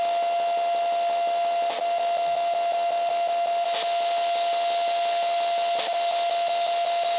bonifazius, bürknerstr. - sw-radio
13.12.2008 15:00, cheap short wave radio, quick check if it works